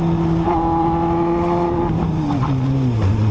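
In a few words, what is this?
motorcycle engine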